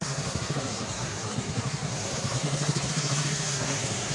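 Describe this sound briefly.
Motorcycle engine running at low revs as the bike passes close by, riding through shallow floodwater.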